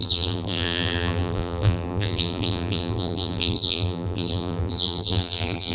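Baby chicks peeping: runs of short, high peeps several a second, at the start, again from about two seconds in, and loudest near the end.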